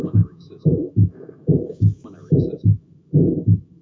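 Heart sounds heard through a stethoscope: a steady beat of about 70 a minute. Each beat is a pair of low thumps with a murmur between them, the systolic murmur of aortic valve stenosis.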